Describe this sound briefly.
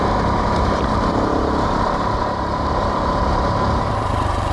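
Adventure motorcycle engine running on a rocky dirt trail, its note rising and falling with the throttle over a rough noise from the ground.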